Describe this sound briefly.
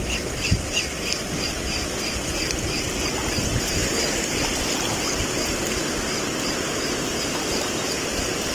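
Wind buffeting the microphone over shallow sea water lapping at the shore, a steady rushing noise with low rumble.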